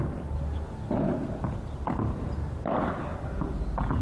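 Padel ball knocks: the ball bouncing on the court and being struck by padel rackets, a series of sharp irregular knocks with the loudest about three seconds in.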